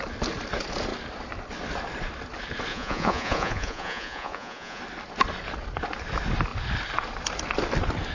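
Mountain bike riding down a rocky dirt singletrack: tyres crunching over gravel and stones, with sharp knocks and rattles from the bike over the rough ground, under wind buffeting the helmet-mounted microphone.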